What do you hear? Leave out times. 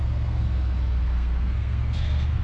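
Older pickup truck driving, heard from inside the cab.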